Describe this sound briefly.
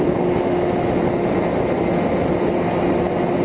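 A small propeller aircraft's engine running steadily in flight, its pitch drifting slightly, mixed with a constant rush of wind over the wing-mounted camera.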